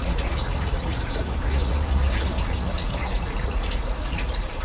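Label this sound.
cat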